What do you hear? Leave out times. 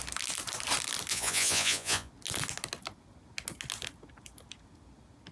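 Clear plastic wrapper around a scone crinkling and rustling in irregular bursts as it is opened and handled.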